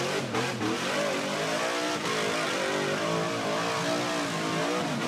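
Tube-chassis off-road buggy's engine revving hard under load on a steep mud climb, its pitch surging up and down over and over as the throttle is worked, with a couple of short knocks about half a second in.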